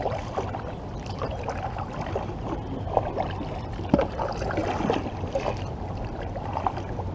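Kayak paddling: the double-bladed paddle dipping and pulling through the water in alternating strokes, with small irregular splashes and drips off the blades.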